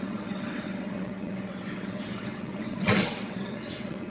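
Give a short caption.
Steady hum of a fence mesh bending machine (press brake) running.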